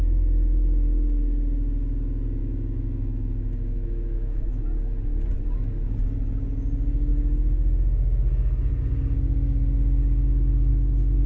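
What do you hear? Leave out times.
MAZ-203 city bus running along the street, its engine and drivetrain heard from inside the passenger cabin as a steady low drone.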